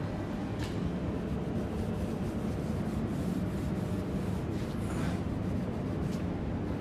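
Tack rag being wiped over a car's painted door panel, a soft rubbing with a few brief scuffs, over a steady low background hum.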